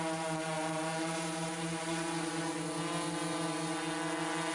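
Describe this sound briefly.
Quadcopter drone's propellers hovering: a steady buzzing whine of several tones with a slight waver.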